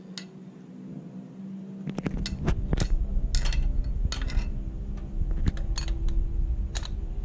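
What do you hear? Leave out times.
Light metallic clicks and clinks of hands handling parts at a Vespa engine's bare aluminium crankcase, around the crankshaft oil seal.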